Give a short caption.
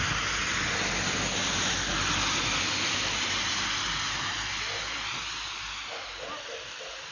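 A car driving past on the wet, slushy road, its tyres hissing on the wet asphalt.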